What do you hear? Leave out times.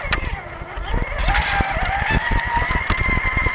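Electric motor and gear drive of a 1/10-scale Axial Deadbolt RC crawler whining steadily under the onboard camera. The pitch sags briefly a few times as the load changes, over a constant rough clatter of the tyres and chassis on wood chips.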